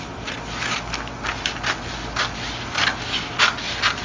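Scissors snipping through pattern paper in a run of short, sharp cuts, about two a second.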